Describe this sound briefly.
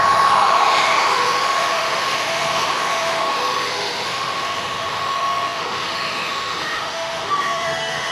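ESU LokSound 5 decoder playing an ÖBB 2050 diesel locomotive's engine sound through the H0 model's small speaker.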